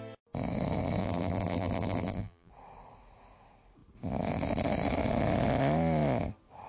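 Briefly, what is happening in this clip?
A sleeping cat snoring.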